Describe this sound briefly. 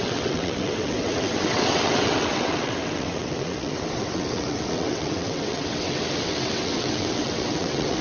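Ocean surf breaking and washing among rocks.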